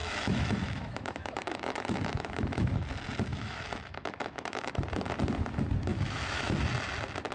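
Aerial fireworks going off in a dense barrage: many shells bursting with low booms, layered with rapid pops and crackles in quick succession.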